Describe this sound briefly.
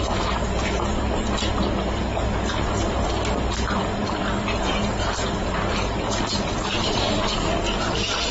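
Eating sounds: two people chewing rice and curry with their mouths close to the microphone, with scattered small clicks and crackles from fingers working food on metal plates.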